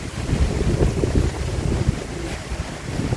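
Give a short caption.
Wind on the microphone: an uneven low buffeting noise with no other clear sound.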